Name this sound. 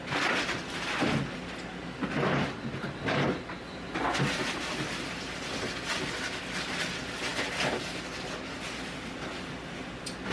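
kitchen clatter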